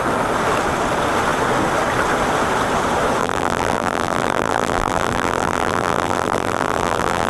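Shallow mountain river rushing over and around boulders: a steady, even rush of water.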